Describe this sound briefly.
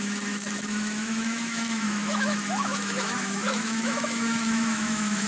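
Fresh coconut leaflets rustling and crackling as they are bent and tucked through a weave by hand.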